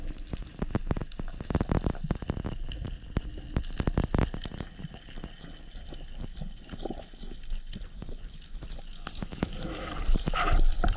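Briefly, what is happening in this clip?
Underwater sound picked up by a spearfisher's camera: water rushing and bubbling with many scattered clicks and knocks.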